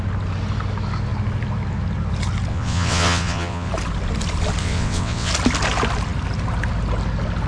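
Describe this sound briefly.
Suzuki 2.5 HP single-cylinder four-stroke outboard motor running steadily, pushing the inflatable raft along.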